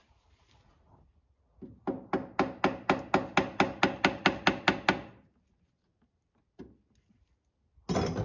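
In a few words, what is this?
hammer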